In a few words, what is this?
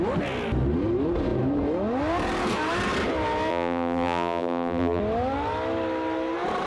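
car engine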